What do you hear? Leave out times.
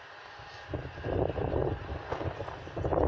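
Storm-force wind gusting onto the phone's microphone.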